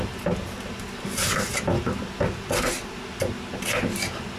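Kitchen knife dicing peeled apple on a wooden cutting board: a series of short, irregular knocks as the blade meets the board, with a brief scrape about one and a half seconds in.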